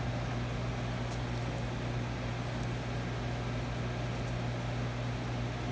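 Steady low electrical hum with a constant whir of running shop equipment, unchanging throughout.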